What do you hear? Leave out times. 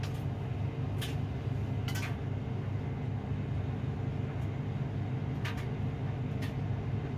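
Samsung front-loading washing machine spinning its drum during the spin after the first rinse, a steady low motor and drum hum with a few sharp clicks now and then; the load is unbalanced.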